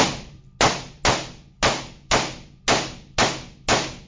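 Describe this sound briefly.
Shot timer's start beep.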